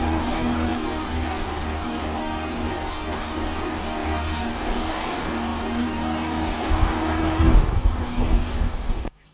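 A 35 hp Evinrude outboard motor runs steadily, pushing a jon boat under way, with a steady rushing noise over the engine hum. The sound cuts off abruptly near the end.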